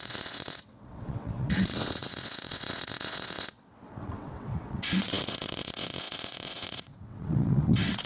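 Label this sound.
welder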